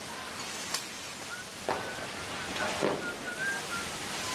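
Steady rushing hiss of a dense barrage of rockets streaking overhead, broken by about four sharp cracks and a few short wavering whistles in the middle.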